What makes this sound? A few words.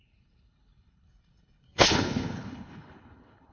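rifle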